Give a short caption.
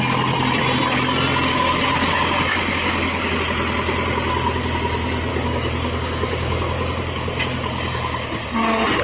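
JCB backhoe loader's diesel engine running steadily.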